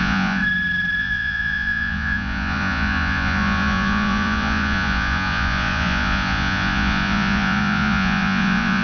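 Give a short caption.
In-car sound of an SK Lite Modified race car's engine running hard at racing speed.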